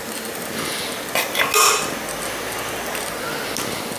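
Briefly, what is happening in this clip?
Metal spoon clinking against a pot while curry is scooped out, a few separate sharp clinks.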